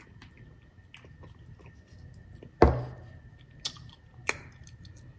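Close-miked chewing with soft mouth clicks of someone eating, and a sharp thump about two and a half seconds in, followed by two smaller clicks.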